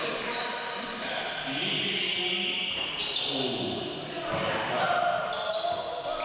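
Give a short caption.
Basketball game on a hardwood gym floor: the ball bouncing and players' voices shouting, echoing around a large hall.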